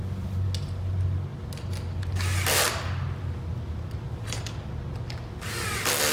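Cordless drill run in two short bursts, a brief one about two and a half seconds in and a longer one near the end, tightening the nuts on the bolts that fasten the pitching-target motor and its safety bar to the frame. A steady low hum runs underneath.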